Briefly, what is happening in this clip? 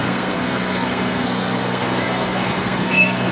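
Steady hiss and low hum of a steam locomotive standing in steam.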